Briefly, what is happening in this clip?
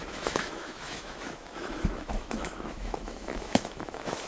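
Footsteps through tall grass and brush.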